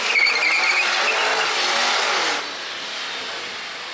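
Cadillac CT5-V sedan doing a burnout: the engine revs hard while the tyres spin and squeal on the asphalt. The squealing is loudest in the first two and a half seconds, then drops back to a lower, steadier level.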